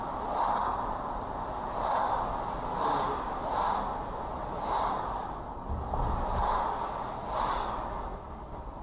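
Road noise from a moving car, with a soft whooshing pulse repeating roughly once a second and a low thump about five and a half seconds in.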